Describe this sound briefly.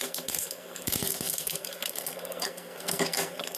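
Twin-shaft shredder running on its electric gear motor, its steel cutters cracking and crunching a plastic toy truck into fragments. Bursts of sharp cracking and rattling pieces come over a steady motor hum.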